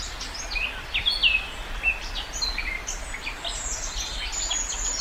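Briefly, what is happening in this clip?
Several songbirds singing at once, a dense overlapping chorus of short high chirps and trills that never lets up, over a faint steady low hum.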